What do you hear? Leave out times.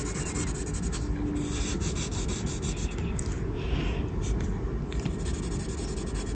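Pencil held nearly flat, the side of its lead rubbing quickly back and forth across paper in faint, steady shading strokes.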